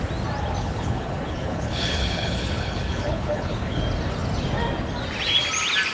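Steady low ambient rumble of background noise, with birds chirping faintly in the last two seconds.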